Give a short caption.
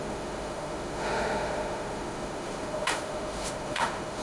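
Tarot cards being shuffled by hand.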